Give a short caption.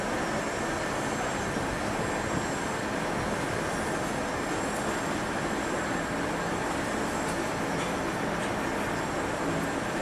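Steady mechanical drone with a constant low hum and faint high whining tones.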